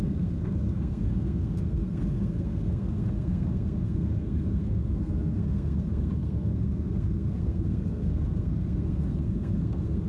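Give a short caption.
Boeing 737's turbofan engines at takeoff power, heard inside the cabin.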